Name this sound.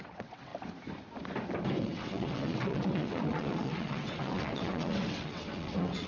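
sheep hooves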